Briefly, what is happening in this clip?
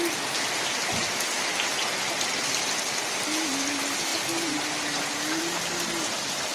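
Heavy monsoon rain falling steadily, a constant even hiss of rain on the road and roofs.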